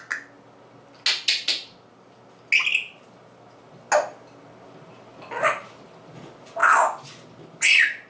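Congo African grey parrot making its sounds: a quick run of sharp clicks, another cluster of clicks about one and a half seconds in, a short whistle, then three harsh squawks about a second apart toward the end.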